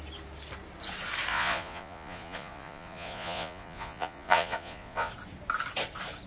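Masonry work on concrete blocks: a hand tool scrapes about a second in, then from about four seconds in comes a run of short sharp taps and clicks of metal tool on block and mortar, the loudest near the middle.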